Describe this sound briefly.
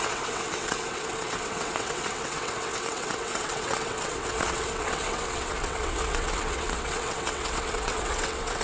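Stick (manual arc) welding with a Jasic ZX7-200 Pro inverter welder: the electrode's arc crackles and sizzles steadily as the bead is run.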